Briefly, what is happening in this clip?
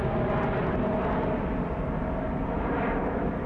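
Jet engines of a twin-engine widebody airliner at climb power passing overhead: a steady, loud jet noise with a droning tone in it, slowly fading as the plane climbs away.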